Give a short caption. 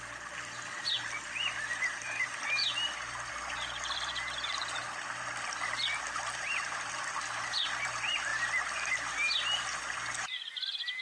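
Spring-fed stream running over rocks, a steady rush of water.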